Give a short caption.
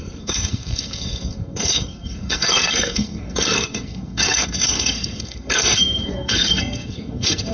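Broken rubble and grit clinking and scraping as they are pushed by hand into the gap around a PVC pipe set in a concrete floor, packed in to hold the pipe firm. The clinks come irregularly, some louder than others.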